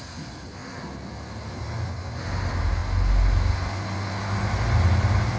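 Diesel railcar pulling out of the station, its engine revving up into a low rumble that builds from about one and a half seconds in and swells twice.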